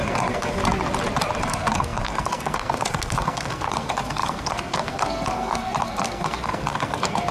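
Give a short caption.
Hooves of Arabian racehorses clip-clopping on a paved path as several horses are walked by hand, a steady run of hoofbeats throughout.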